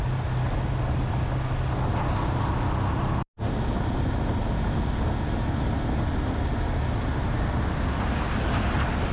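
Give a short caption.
Motorcycle riding at a steady speed on the open road: a steady engine hum under wind and road noise.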